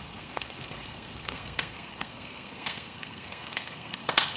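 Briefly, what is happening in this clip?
Ambient nature sound bed: a steady rushing hiss with many irregular sharp crackles and pops scattered through it, and two faint steady high tones above.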